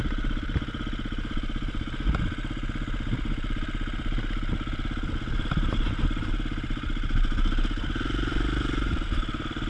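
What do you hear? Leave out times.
Enduro dirt bike engine running, heard from the bike itself, with clatter and knocks from riding over rough ground.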